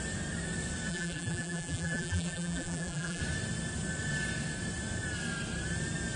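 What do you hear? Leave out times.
JJRC H36 mini quadcopter's four small coreless motors and propellers whining in flight.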